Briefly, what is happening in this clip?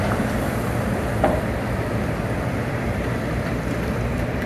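New Flyer XT60 electric trolleybus in city street noise.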